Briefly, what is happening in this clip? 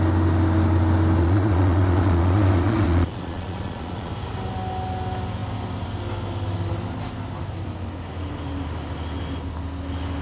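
Diesel engine of a truck-mounted crane running under load while hoisting a stadium light pole.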